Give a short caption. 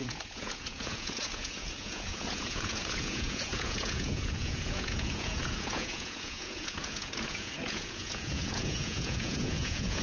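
Mountain bike ridden fast over a dirt forest trail: tyres rolling and crunching over dirt and leaves, with the bike rattling and clicking over bumps and wind rumbling on the microphone.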